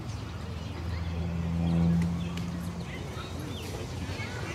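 A low steady hum that swells to its loudest about two seconds in and fades out by three seconds, with a few faint light knocks.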